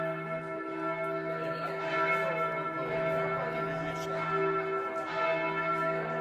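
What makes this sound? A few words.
church bell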